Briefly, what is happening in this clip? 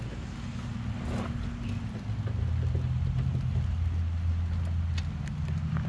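A low droning hum that shifts in pitch and sometimes glides, with a light patter of rain and scattered small clicks and knocks.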